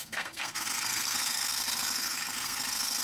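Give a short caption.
Hand saw cutting through a wooden board at an angle.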